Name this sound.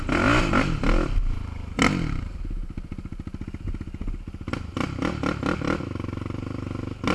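ATV engine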